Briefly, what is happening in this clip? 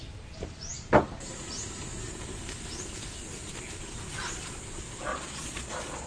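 Outdoor ambience of birds chirping over and over, with a steady high insect drone.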